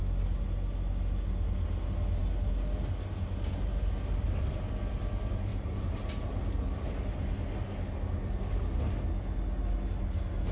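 Scania CN270UB city bus's DC9 five-cylinder diesel running steadily as the bus drives, a deep low rumble with a few sharp clicks and rattles.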